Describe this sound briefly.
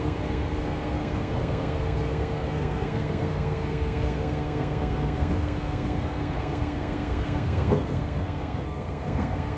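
Interior running sound of a JR 415 series EMU motor car (MoHa 415-520) moving at speed: steady rumble and hum of the wheels, gears and MT54 DC traction motors beneath the floor.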